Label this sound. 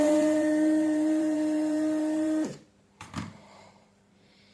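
hot air gun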